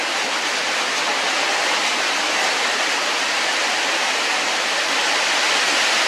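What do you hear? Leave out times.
Steady rushing hiss with no rhythm or pitch.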